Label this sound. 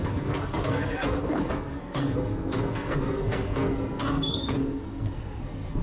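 mountain coaster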